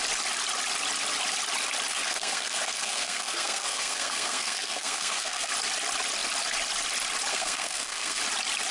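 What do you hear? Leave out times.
Goldfish aquarium's aeration and filter: a steady trickle and bubbling of water from rising air bubbles and the filter's flow.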